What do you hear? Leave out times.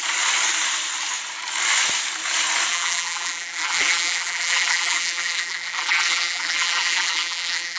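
Homemade rotary wet tumbler running: brass cases and water sloshing and clattering inside the turning drum, over the drive rollers and motor.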